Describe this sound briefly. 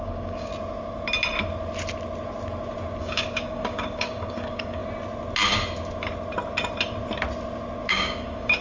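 Scattered metal clinks and clicks of a lug wrench on a wheel's lug nuts as the wheel is tightened back onto the hub, with a few sharper knocks, over a steady hum.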